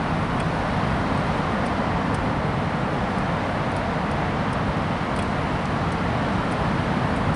歐厝沙灘, Kinmen County（ - At the beach
At the beach, Sound of the waves
Zoom H2n MS+XY